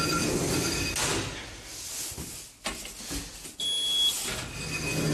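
Lift doors sliding with a steady motor whine and rumble, shutting with a sharp clack about a second in. A short high beep sounds around four seconds, and the whine and rumble return near the end.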